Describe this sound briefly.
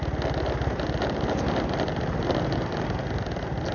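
A vehicle engine running steadily on the move, with road and wind noise over it.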